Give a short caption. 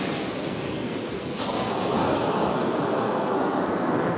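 Small ocean waves breaking on a sandy beach and washing up the shore.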